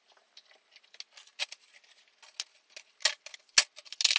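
A plastic bag of small metal assembly hardware being handled: irregular crinkling and clicking as the parts inside knock together, thickening into a dense rustle near the end.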